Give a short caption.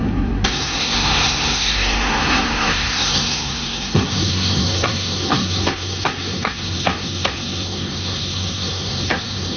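Hammer knocking the joints of a wooden table frame together.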